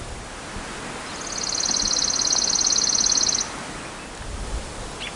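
A small bird's high, rapid trill of evenly spaced notes, about fifteen a second, starting about a second in and lasting about two seconds, over faint outdoor background.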